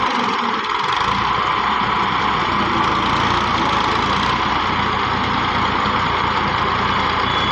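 Massey Ferguson 135 tractor's diesel engine running steadily while it drives the hydraulic front loader that scoops and lifts a bucket of sand.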